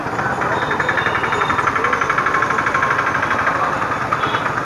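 A small engine idling with a rapid, even pulse, over a steady hum of street traffic. The pulse is strongest in the first half and then fades.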